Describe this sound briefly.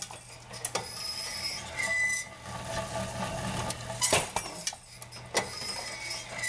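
Impact-fatigue drop test machine cycling: a steady low hum from its drive under frequent metallic clanks, clinks and rattles.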